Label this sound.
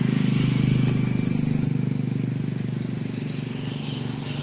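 road traffic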